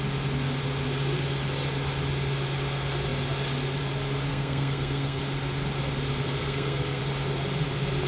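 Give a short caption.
Riehle hydraulic universal testing machine running with a steady low hum while it pulls an anchor bolt in a tensile test.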